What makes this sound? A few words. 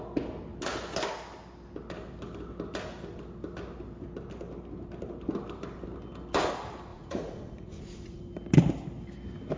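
baseboard heater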